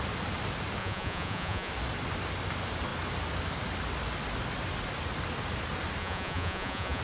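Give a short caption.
Steady rainfall: an even hiss of many drops, with a low rumble underneath and no single drop or gust standing out.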